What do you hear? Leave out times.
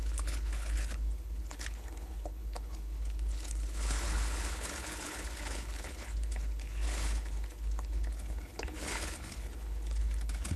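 A Sulcata tortoise biting and chewing soft papaya slices.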